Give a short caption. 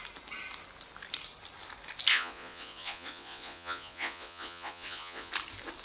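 A person biting and chewing a stewed chicken drumstick coated in rice, with many sharp, irregular wet mouth clicks and snaps.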